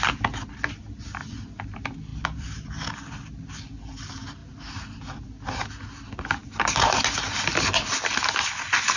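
Paper sticker sheet handled by fingers: small papery rustles and light ticks, with denser, louder rustling from about seven seconds in.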